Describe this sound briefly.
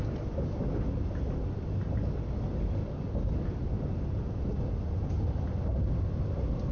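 Alstom X'Trapolis electric suburban train running, heard from inside the carriage: a steady low rumble of wheels on track with a few faint scattered clicks.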